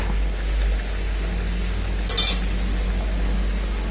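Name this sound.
slotted spoon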